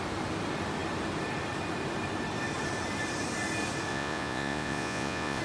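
A JR Kyushu 787-series electric train running slowly along the platform as it arrives, with a steady rumble of wheels and running gear. A faint, thin high squeal joins about halfway through as the train slows.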